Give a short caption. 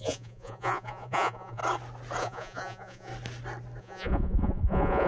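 Newfoundland dog panting in short, uneven breaths close to the microphone.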